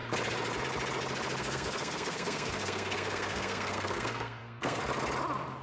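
Pneumatic impact wrench hammering on a control arm bolt, running for about five seconds, stopping briefly, then a second shorter burst that trails off.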